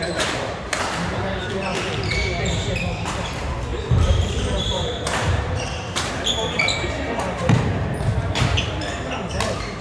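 Badminton rally on a wooden hall floor: sharp racket-on-shuttlecock hits about once a second, short high squeaks of court shoes, and heavy footfall thuds, the loudest about seven and a half seconds in. Under it all is a murmur of voices.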